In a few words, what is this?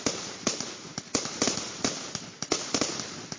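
fireworks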